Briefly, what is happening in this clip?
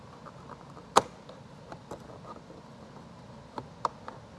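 A scatter of light plastic clicks and taps as a plastic trim tool pries the small cover out of a 2022 Toyota Tundra's door grab handle.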